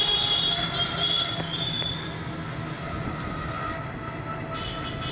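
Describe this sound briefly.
Busy street traffic heard from an open e-rickshaw riding through town: steady engine and road noise with several short vehicle horn toots.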